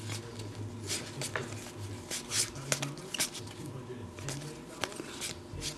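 Glossy Panini Prestige basketball trading cards being slid off a stack one at a time, giving soft, irregular swishes and flicks of card against card about every half second to second.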